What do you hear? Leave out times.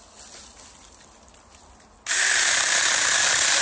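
Saker 20-volt battery mini chainsaw cutting a tree limb overhead in three bursts.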